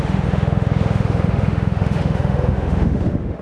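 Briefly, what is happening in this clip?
Low-flying helicopter's rotor chopping in a fast, steady beat as it approaches, with wind buffeting the microphone.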